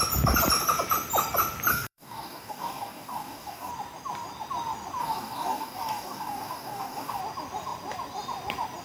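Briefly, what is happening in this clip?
Wild animal calls in tropical forest.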